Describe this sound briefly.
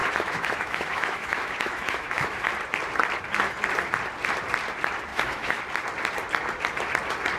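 An audience applauding: a long, steady round of dense clapping welcoming an award recipient to the podium.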